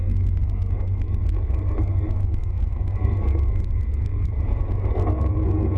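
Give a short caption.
Engine and tyre noise of a small van heard from inside its cab while driving on a wet road: a steady low drone.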